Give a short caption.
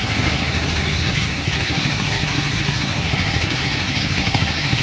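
Sawmill band saw running steadily while its blade rips lengthwise through a very hard log on the carriage: a constant motor hum under a steady higher-pitched saw whine.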